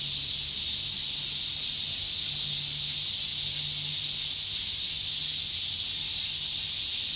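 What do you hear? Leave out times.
A steady, loud, high hiss-like drone, typical of a chorus of cicadas.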